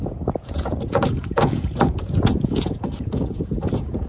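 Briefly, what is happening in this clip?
Wind buffeting the microphone as a low, uneven rumble.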